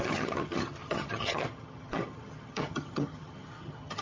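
Scraping and rustling as a crisp waffle is handled and spread on a paper wrapper, in a string of short bursts with a couple of sharp taps, over a steady low hum.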